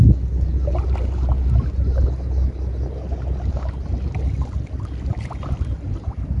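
Lake water splashing and lapping while fish are worked out of a wet cast net, with small scattered splashes and rustles. A low wind rumble on the microphone drops away under half a second in.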